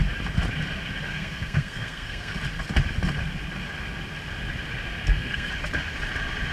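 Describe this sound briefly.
Monte toboggan's wooden runners sliding down an asphalt road: a steady scraping hiss over a low rumble.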